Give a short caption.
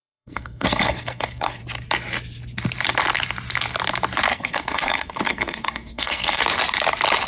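Thin printed plastic wrapper of a toy blind bag crinkling and tearing under the fingers as it is opened, in dense crackling bursts. A single sharp snap.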